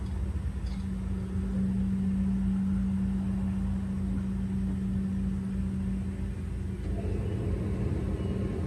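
A running engine with a steady hum over a low rumble; about seven seconds in it turns rougher and fuller.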